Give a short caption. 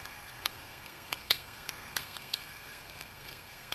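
A few sharp, scattered metal clicks and taps as small parts and tools are handled against the rotary compressor's pump housing.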